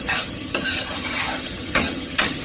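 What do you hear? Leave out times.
A metal spoon stirs and scrapes in a stainless steel skillet, clinking sharply against the pan many times, over the sizzle of blended garlic and onion frying in oil.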